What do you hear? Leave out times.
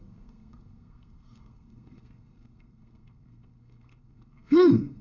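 Knife and fork cutting through a crisp-breaded pork chop on a ceramic plate: light scraping.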